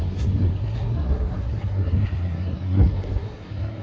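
Low, gusting wind rumble on the microphone, with one brief thump about three seconds in.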